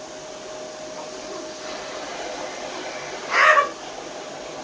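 A green-winged macaw gives one short, loud call about three and a half seconds in, over a steady whirring background.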